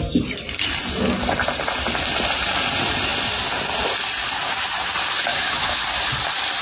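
Moong dal dough cutouts sizzling as they deep-fry in hot oil in a kadhai. The sizzle builds about a second in, as the pieces go into the oil, and then holds steady.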